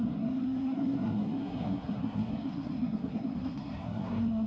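Drag cars' engines held at high revs on the starting line, a loud steady note that rises slightly and stutters rapidly for about two seconds in the middle.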